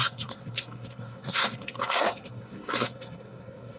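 Trading cards and a foil card-pack wrapper being handled on a table: a few short rustling swishes, with a sharp click about two and a half seconds in.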